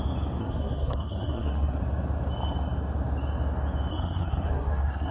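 CSX diesel-electric locomotives (an AC4400CW and an ET44AH) heard at a distance as the ballast train approaches: a steady low rumble. Faint high-pitched squeals come and go over it.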